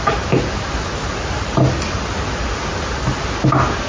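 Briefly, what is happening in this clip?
Scattered clicks and metallic clinks of a paintball marker and steel hex keys being handled on a table.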